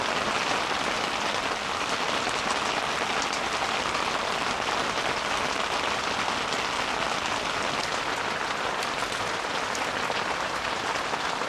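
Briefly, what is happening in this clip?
Heavy rain falling steadily, a dense even hiss of drops.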